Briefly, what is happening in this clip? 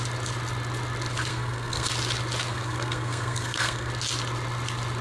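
Plastic shrink wrap crinkling and a cardboard CD gatefold sleeve rustling as it is opened and handled.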